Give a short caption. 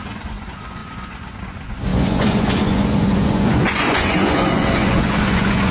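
Machine engines running in a series of short clips.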